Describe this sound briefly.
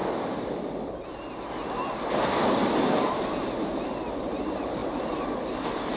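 Heavy sea surf breaking against a rocky shore, in two swells.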